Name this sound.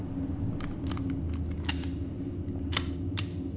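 clicks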